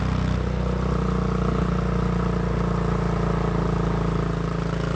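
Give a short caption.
Exhaust note of a Yamaha SR400's single-cylinder four-stroke engine through a Goods tapered-cone slip-on muffler, running steadily while riding.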